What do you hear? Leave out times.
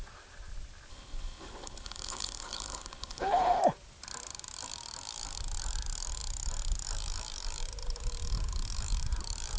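Spinning reel being cranked against a hooked carp, its gears whirring and ticking, over a low rumble.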